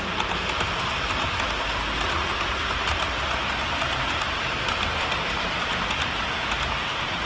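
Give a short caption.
Model trains running on an OO gauge layout: a steady rolling rattle of small wheels on the track, with a low hum and many faint scattered clicks.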